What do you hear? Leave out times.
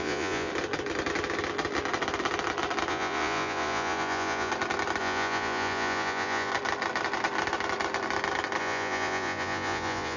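Two-stroke drag snowmobile engine running hard with a dense crackle and a steady pitch.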